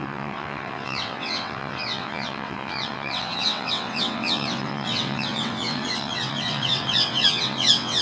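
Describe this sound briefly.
Birds chirping.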